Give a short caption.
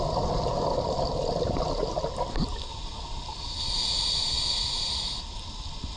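Scuba diver's regulator breathing underwater.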